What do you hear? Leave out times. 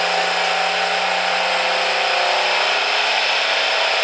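Dodge Ram pickup's Cummins common-rail turbo diesel at full throttle, hauling a weight-transfer pulling sled and blowing black smoke.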